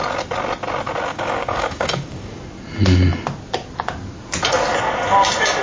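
Laptop keys and touchpad clicking irregularly while footage is scrubbed and played, with one soft low thump about three seconds in. No fan noise.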